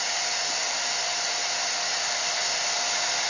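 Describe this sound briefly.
Hand-held blow dryer running steadily at close range: a rush of air with a steady whine in it, used to set the gel laid along the hairline under a wig cap and wrap.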